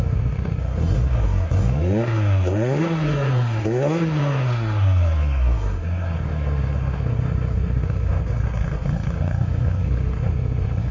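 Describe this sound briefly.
VW Golf 1.8-litre 8-valve four-cylinder with an Autotech 260 cam, heard at the tailpipe of its 2.25-inch TT cat-back exhaust with dual resonators. It idles steadily.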